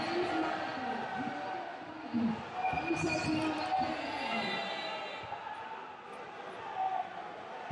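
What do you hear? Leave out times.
Indoor arena ambience at a jiu-jitsu match.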